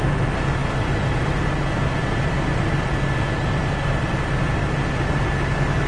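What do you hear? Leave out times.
Helicopter in flight heard from inside its cabin: steady, loud rotor and engine noise, heaviest at the low end, with faint steady high whines on top.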